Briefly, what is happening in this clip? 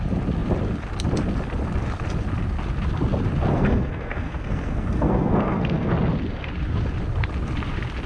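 Wind buffeting the camera's microphone over the rumble of a mountain bike's tyres on a dirt singletrack, with scattered short clicks and rattles.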